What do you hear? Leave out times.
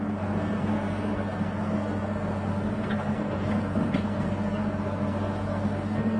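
JCB backhoe loader's diesel engine running steadily at working revs while the backhoe digs, with a few faint knocks.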